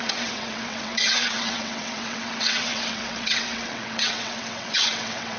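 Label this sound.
stirring pan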